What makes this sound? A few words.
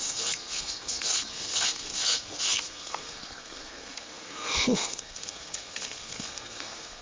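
rustling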